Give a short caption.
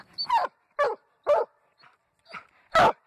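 Young bluetick coonhound barking at the foot of a tree while treeing: a string of about eight short, separate barks.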